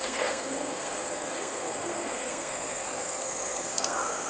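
Steady high-pitched insect chorus shrilling without a break, with a faint click about four seconds in.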